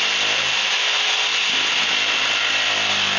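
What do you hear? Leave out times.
Corded Ryobi jigsaw running steadily, its reciprocating blade cutting a curved line through the solid wood of a dresser's base.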